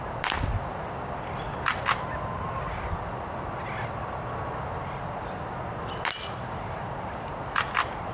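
Four quiet .22 rimfire shots from a Ruger 10/22 Takedown firing Aguila Super Colibri low-noise rounds. Most come as a sharp crack followed a fraction of a second later by a second crack or smack. The loudest, about six seconds in, has a short metallic ring, as of a bullet striking the steel spinner target.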